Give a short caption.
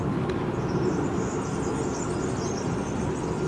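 Diesel-electric shunting locomotives idling steadily in a rail yard, a low even engine hum, with small birds twittering high above it.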